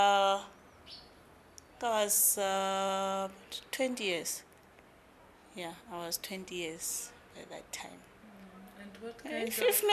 NGZ back-yard, Makokoba, Bulawayo, Zimbabwe - Nonhlanhla - my gran was a bit of a Tonga...
…we resume our recording with Nonhlanhla at the far end of the back yard, just in front of the care-taker’s house. Nonnie talks about her grandmother who ”was a bit of an artist…”, weaving mats and baskets and introducing the young girl to the traditional patterns in Ndebele and Tonga culture…
Find Nonhlanhla’s entire interview here: